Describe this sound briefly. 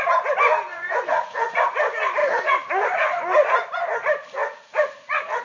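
Catahoula cow dogs barking and yipping in rapid, unbroken barks, the sound of dogs baying a bull.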